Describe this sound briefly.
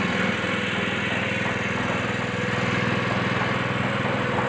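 Honda GX160 single-cylinder four-stroke petrol engine on a belt-driven concrete mixer, running steadily at an even speed.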